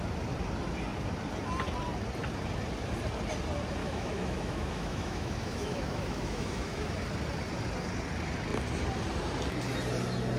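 City-centre street ambience: a steady rumble of road traffic with indistinct voices of passersby.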